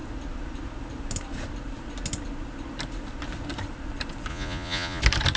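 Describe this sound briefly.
Computer keyboard keys clicking: a few scattered key presses.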